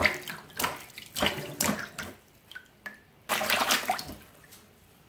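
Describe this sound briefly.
Water splashing and sloshing in short irregular bursts.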